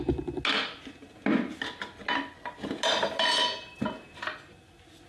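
Metal tire levers clanking and scraping against a motorcycle wheel's rim as the tire bead is levered off. A run of sharp clanks and scrapes that stop about four and a half seconds in.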